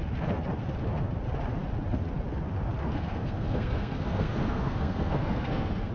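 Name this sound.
wind noise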